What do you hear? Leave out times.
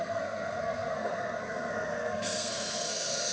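Cotswold Heritage Perseus model steam plant hissing steadily as steam escapes.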